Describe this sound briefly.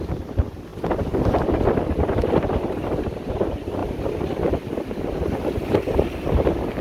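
Gusty wind of over 30 knots buffeting the microphone, in uneven rushes and blasts.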